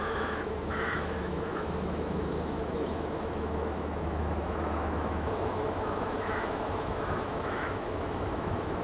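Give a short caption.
Short bird calls outdoors.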